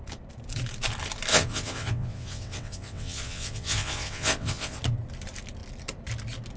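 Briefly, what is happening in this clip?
Football trading card packs being opened and the cards handled.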